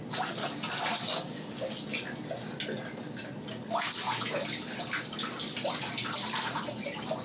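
Water streaming from a plastic toy watering can and splashing into bath water and onto a baby, with a louder stretch of pouring starting about three and a half seconds in.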